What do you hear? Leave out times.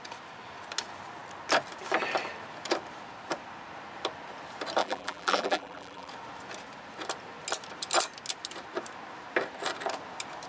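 Hand tools and steel brake-line fittings clinking and clicking as they are handled under a car, a string of irregular sharp metallic clicks over a steady background noise.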